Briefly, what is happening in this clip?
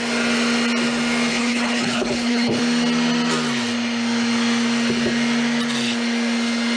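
Electric random orbital sander running with a steady hum, roughing up the faces of sample boards with coarse 60 or 80 grit paper to give them texture before primer.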